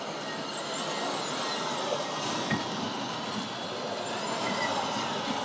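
Radio-controlled scale construction machines, among them a model wheel loader, running on a dirt course in a steady mechanical vehicle din. Busy exhibition-hall noise lies over it.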